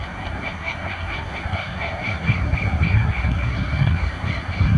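A bird calling a long, rapid series of repeated arched notes, each rising and falling, about four a second. Wind rumbles on the microphone underneath and gusts louder near the end.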